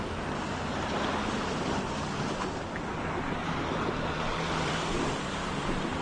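Small waves breaking and washing up a sandy beach in a steady surf wash, with wind buffeting the microphone.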